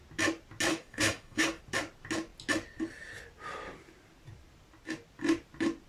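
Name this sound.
scraper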